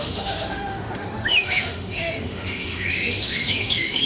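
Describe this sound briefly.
Many caged cucak ijo (green leafbirds) singing against each other in competition: a dense, overlapping chorus of fast chirps and whistled phrases.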